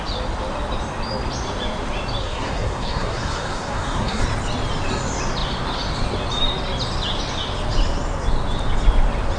Anykščių g., Kaunas, Lithuania - Calm suburban atmosphere
Calm and idyllic atmosphere in the inner city suburban neighborhood. Birds, distant traffic, one car passing by at one time, sounds of people working in the distance. Recorded with ZOOM H5.